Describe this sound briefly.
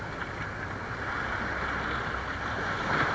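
Small waves breaking and washing over rocks and sand at the shoreline.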